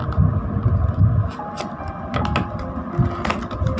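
A small cardboard box handled and its end flap opened: a few light taps, clicks and scrapes of cardboard, over a low background rumble.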